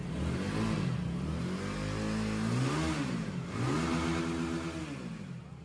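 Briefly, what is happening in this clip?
Benelli TRK 251's single-cylinder engine running just after start-up and revved several times, its pitch rising and falling with each blip of the throttle.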